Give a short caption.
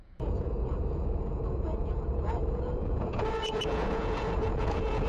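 Car driving, heard from inside the cabin: a steady low rumble of road and engine noise with a constant hum.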